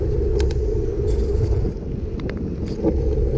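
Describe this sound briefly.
Wind rumbling on the microphone of a camera mounted on a moving bicycle, with the tyres' rolling noise on asphalt and a few light clicks scattered through.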